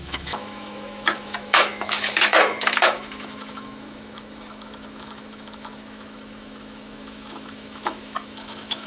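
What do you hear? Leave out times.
Steel puller parts clinking and clattering as they are handled and fitted together: a bearing splitter, threaded rods and nuts, and a hydraulic ram. The sharp clicks come in three short clusters, over a faint steady hum.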